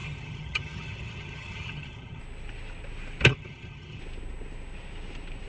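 Steady low rumble of a car idling, heard from inside the cabin through an open window. A faint click about half a second in and a single sharp knock about three seconds in.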